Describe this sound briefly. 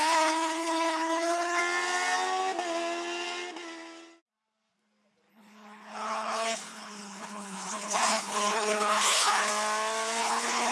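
Race-car engines at high revs. The first car passes and its engine note falls away.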